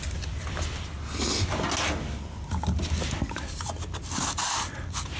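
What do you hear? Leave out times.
Rustling and handling noises as hands work around a brake lathe's tool bar.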